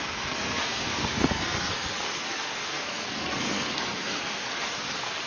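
Steady rain falling during a thunderstorm, with a brief low thump about a second in and a soft low rumble of thunder near the middle.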